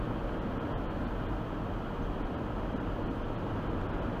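Steady drone inside a semi truck's cab while driving on a snow-covered highway: diesel engine and tyre noise at an even level.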